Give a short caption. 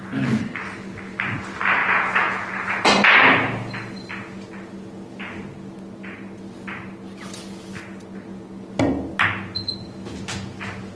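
Billiard balls and cue clicking on a pool table over a faint steady hum.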